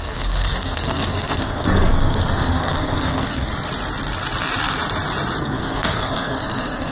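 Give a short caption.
Andouilles de Jargeau, pork chitterling sausages, sizzling steadily on an indoor electric grill, their fat bubbling and spitting, with a few sharp pops.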